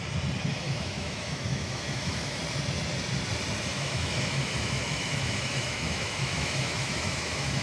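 A firework fountain spraying sparks with a steady rushing hiss over a flickering low rumble.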